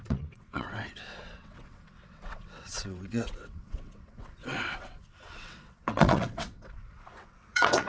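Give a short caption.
Scattered thunks and knocks as a service compartment door on a pressure-washing trailer is opened and the hose fittings inside are handled.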